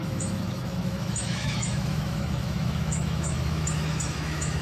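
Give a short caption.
Racing quadcopter's brushless motors whining in flight over a steady low hum, the pitch rising and falling with throttle.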